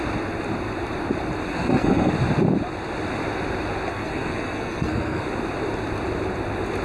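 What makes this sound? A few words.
wind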